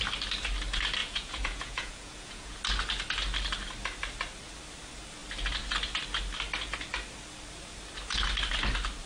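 Computer keyboard being typed in four short bursts of quick keystrokes, one word per burst, with pauses of about a second between the bursts.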